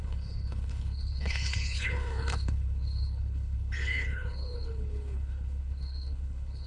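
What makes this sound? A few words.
cat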